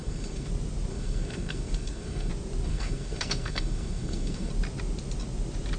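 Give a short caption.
Computer keyboard being typed on: short keystroke clicks in irregular runs and single taps, over a steady low background hum.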